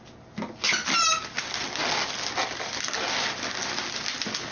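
Latex modelling balloons squeaking and rubbing against each other as they are twisted and handled, with one loud squeak falling in pitch about a second in, then steady rubbery crinkling.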